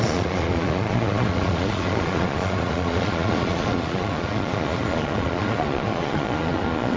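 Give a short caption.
Electric multiple-unit passenger train running along the platform, a steady rumble of wheels and running gear with a thin constant whine and scattered clicks of wheels over rail joints.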